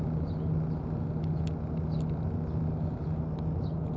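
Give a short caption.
A cat crunching dry kibble: a scatter of small, crisp clicks at an irregular pace, over a steady low background hum.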